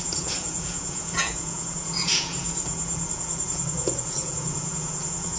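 A steady, high-pitched trill, like an insect's, with a few faint soft ticks from hands rolling a coil of paratha dough into a ball.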